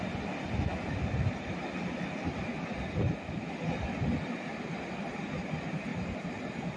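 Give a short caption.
A rake of passenger coaches rolling slowly past, a steady rumble of steel wheels on rail with irregular knocks over the joints and a faint high squeal on top.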